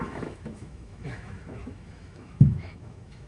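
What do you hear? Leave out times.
A dog barking.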